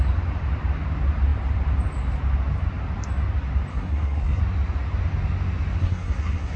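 A steady low rumble with a hiss above it: continuous outdoor background noise.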